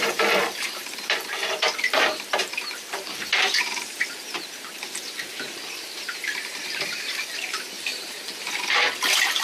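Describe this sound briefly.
Water splashing and sloshing in a boat's live well as a fish is chased and scooped up with a landing net.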